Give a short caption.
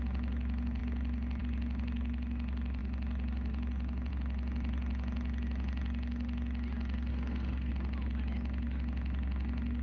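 Light-show soundtrack played over large outdoor loudspeakers: a loud, steady, deep rumbling drone with a low held tone that swells and fades several times.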